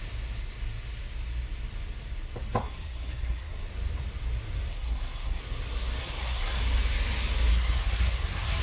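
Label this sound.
repair tools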